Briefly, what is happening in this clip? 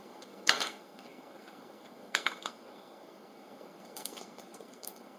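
Boiled crawfish shells cracking and snapping as they are peeled by hand.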